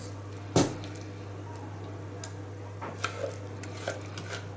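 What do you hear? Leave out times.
A spatula scrapes and taps against a plastic bowl as thick, wet batter is poured out into a springform cake pan. Scattered soft clicks and knocks sound over a steady low hum.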